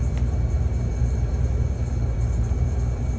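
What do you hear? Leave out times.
Steady low rumble and hum of commercial bakery machinery running, with a few constant tones above it and no change in level.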